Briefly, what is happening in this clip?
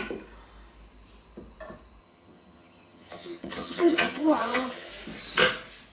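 A metal spoon clinking and scraping against a hot ridged grill pan and a steel pot as browned oxtail pieces are lifted across.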